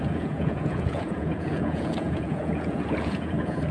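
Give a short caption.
A small engine running steadily at a constant speed, with occasional sharp clicks.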